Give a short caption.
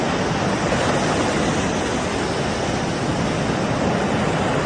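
Heavy seas breaking against a ship's side and washing across its deck.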